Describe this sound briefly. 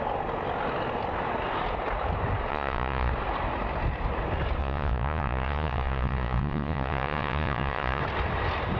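Class 37 diesel locomotives' English Electric V12 engines working a test train, a steady drone.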